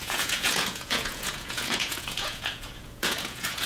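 Wrapper of an espresso chocolate bar crinkling and crackling in the hands as it is opened, in irregular sharp crackles.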